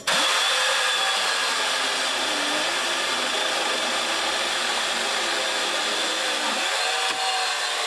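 A power tool running at a loud, steady pitch for about eight seconds. It starts suddenly just under half a second in and cuts off suddenly, with voices faintly underneath.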